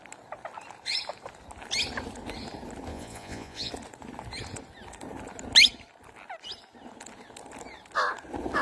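A flock of rose-ringed parakeets calling: many short, high-pitched calls scattered through, the loudest a single sharp call about five seconds in. Near the end the calls come lower and closer together.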